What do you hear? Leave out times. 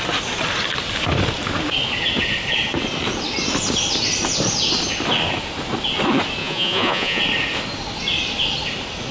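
Forest birds chirping over and over with short repeated calls, over a faint ambient hiss.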